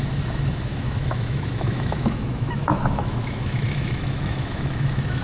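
Steady low drone of a ferry's engines underway, with a faint high hiss that breaks off for about a second midway. A single sharp knock with a brief ring comes about two and a half seconds in.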